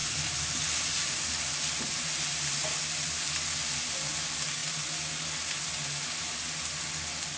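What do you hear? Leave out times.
Chopped onion and crushed garlic sizzling steadily in hot oil in a karahi, stirred with a silicone spatula. They are being lightly fried to cook off their raw taste.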